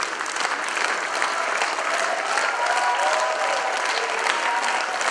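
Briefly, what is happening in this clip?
Large theatre audience applauding continuously at an opera curtain call.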